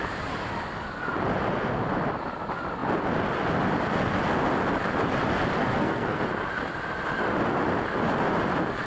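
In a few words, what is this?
wind noise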